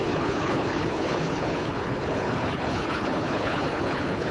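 Mixed freight train of covered hoppers and boxcars rolling by, a steady noise of wheels on rail with no distinct clicks.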